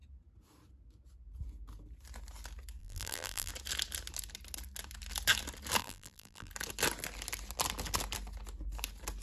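Foil-lined trading card pack wrapper being torn open and crinkled by hand, a dense crackling that starts about one and a half seconds in and runs until near the end.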